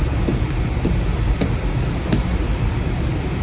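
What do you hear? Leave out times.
Stylus tip scratching across the glass screen of a Wacom Cintiq 24 Pro pen display.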